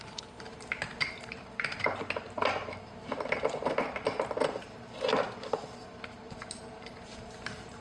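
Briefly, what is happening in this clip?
Boston terrier gnawing a hard chew, its teeth clicking and scraping on it.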